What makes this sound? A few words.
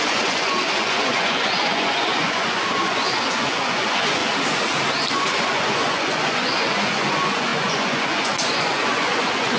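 ambient noise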